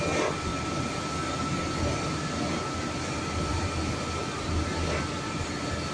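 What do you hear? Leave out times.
Automatic train washing plant at work: motor-driven rotating brushes scrub the side of a passenger coach as it rolls slowly through, with water spraying and a low rumble. A steady high tone runs throughout.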